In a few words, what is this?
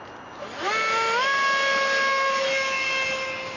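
ducted fan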